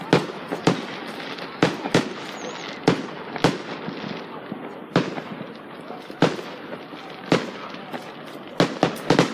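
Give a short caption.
Fireworks going off: aerial shells bursting in a string of sharp bangs at irregular intervals, about seventeen in all, some coming in quick clusters, over a steady background hiss.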